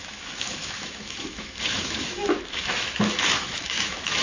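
Clear plastic wrap crinkling in irregular crackles as a large wrapped toy camper is handled and turned over.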